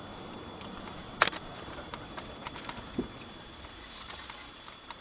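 Steady in-car driving noise picked up by a dashcam, with scattered light ticks and clicks and a sharp double click about one and a half seconds in, over a faint steady high whine.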